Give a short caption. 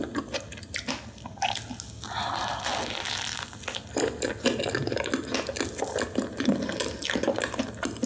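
Close-miked eating sounds.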